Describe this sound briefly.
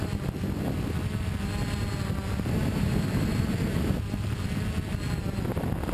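Electric motors and propellers of a Gaui multirotor, heard from its own onboard camera: a steady buzzing hum whose pitch wavers up and down as the motors change speed, with wind rushing over the microphone.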